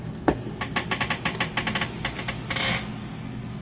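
A quick run of light clicks and taps, about a dozen over two seconds, then a brief rustle: handling noise as things are moved on the workbench.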